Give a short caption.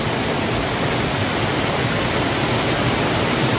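Steady rushing noise, even across the range, of the kind flowing water makes.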